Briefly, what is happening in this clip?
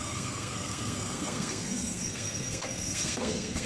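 Four-head corner crimping machine for aluminium window frames at work: motor whines that switch on and off, scattered knocks and clanks of the heads, and several loud hisses of air.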